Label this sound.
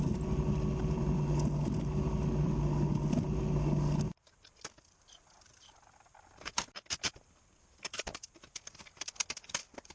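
motor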